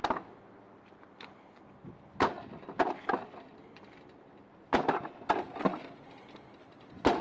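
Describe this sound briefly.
Wing Chun wooden dummy being struck by forearms and hands.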